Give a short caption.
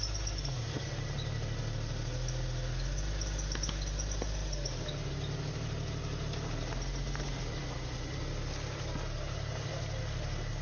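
Engine of a lifted Jeep Wrangler YJ running at low revs as it crawls over a rutted dirt trail, its low rumble rising and falling with the throttle. A faint high-pitched whine comes and goes over it.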